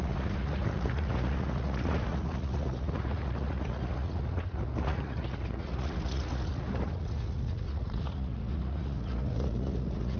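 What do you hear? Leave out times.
Off-road vehicle engine running as it drives along a dirt trail, its pitch rising and falling with the throttle, with wind rumbling on the microphone.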